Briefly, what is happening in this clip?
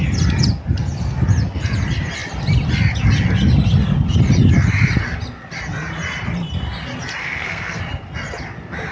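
A huge flock of rosy starlings calling together: a dense, continuous chatter of many overlapping harsh calls, over a low rumble that swells and fades.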